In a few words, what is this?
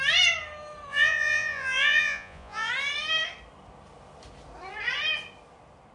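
cat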